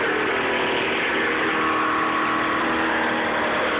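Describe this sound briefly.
Kawasaki motorcycle engine running loud on a test run.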